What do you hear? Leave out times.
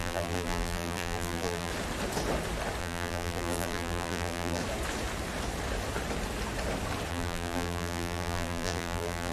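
Heavy rain falling steadily: an even hiss with many scattered sharp taps of drops.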